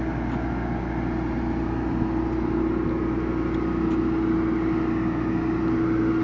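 Marine Travelift boat hoist running steadily as it drives slowly forward under load, its engine drone carrying a constant whine, growing slightly louder near the end.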